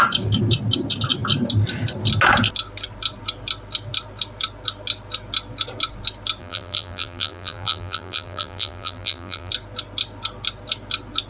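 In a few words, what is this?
kitchen timer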